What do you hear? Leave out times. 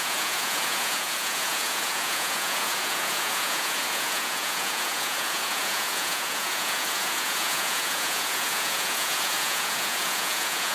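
Hail and heavy rain falling steadily during a thunderstorm: a dense, even rush of noise with no let-up.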